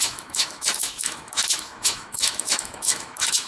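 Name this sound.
magnet balls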